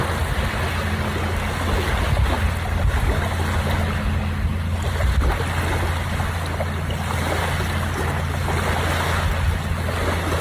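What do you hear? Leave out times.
Small sea waves lapping and washing on a sandy shore, with now and then a short low rumble of wind on the microphone.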